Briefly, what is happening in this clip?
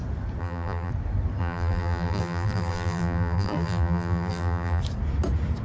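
Sharp metallic clicks and taps of a partly disassembled Kohler Courage electric starter motor being handled.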